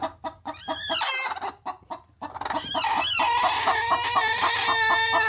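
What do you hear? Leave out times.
Broody hens on the nest squawking and growling in protest at being approached. A run of harsh calls comes first.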